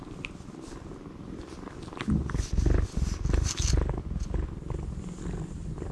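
Kitten purring, a steady low rumble, with louder rustling from about two to three and a half seconds in while one kitten grooms the other's head.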